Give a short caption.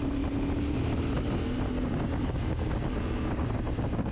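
CFMOTO 450MT motorcycle's parallel-twin engine running under way, its pitch rising and falling again and again as the throttle is worked.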